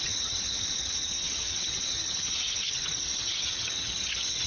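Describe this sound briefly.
Insects on a grassy hillside keep up a steady, high-pitched chirring trill.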